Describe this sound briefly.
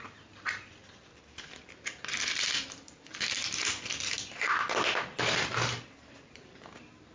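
Plastic wrappers of surprise eggs and candies being crinkled and torn open by hand, in irregular bursts with short pauses.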